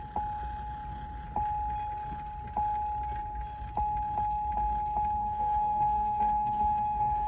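Truck cabin warning chime: short dings over a steady high tone, about one a second at first, then speeding up to two or three a second about halfway through, over a low rumble. Just before the end, sound from the factory Chevy Bose radio comes on as the radio finishes starting up.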